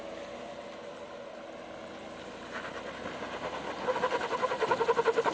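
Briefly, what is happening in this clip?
Jeep Wrangler JK engine running as the Jeep crawls up a rocky climb.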